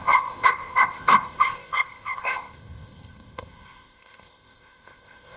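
Caged domestic fowl calling: a quick series of about eight calls, about three a second, that fade out about two and a half seconds in. After that only a few faint clicks.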